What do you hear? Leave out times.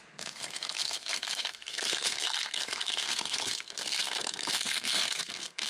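Cardboard blaster box of football trading cards being opened by hand, with scattered taps, clicks and rustles.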